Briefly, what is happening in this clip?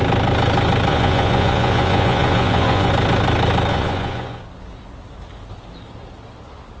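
Mitsubishi Canter light truck's diesel engine idling.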